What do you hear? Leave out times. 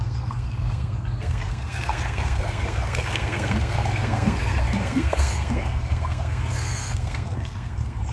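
Pool water sloshing and trickling around a scuba diver in a drysuit as he wades through waist-deep water, over a steady low hum.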